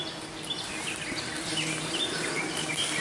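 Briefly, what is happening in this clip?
A flying insect buzzing faintly with a steady hum, over near silence in the forest.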